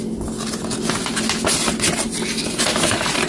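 Paper envelope being handled and opened by hand: crinkling and rustling of paper with scattered small clicks, and one sharper click about two and a half seconds in.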